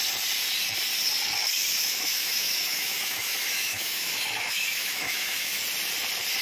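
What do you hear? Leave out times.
A loud, steady hiss with no beat or tune in it, strongest in the high range.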